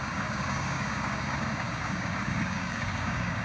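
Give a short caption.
Diesel farm tractor engine running steadily under load while its rear rotary tiller churns the soil.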